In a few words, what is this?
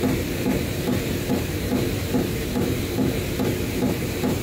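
ticking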